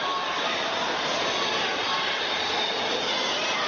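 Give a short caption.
Steady babble of many voices from spectators and competitors in a large gymnasium, with no single voice standing out.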